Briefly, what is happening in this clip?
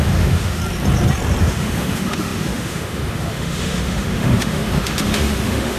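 Riding sound on a small motorcycle: wind rushing over the microphone over the running engine and road noise.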